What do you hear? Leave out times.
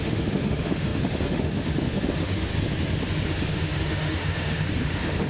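Steady rush of air over the canopy of a Schleicher ASK 21 glider in flight, heard from inside the cockpit with wind buffeting the microphone.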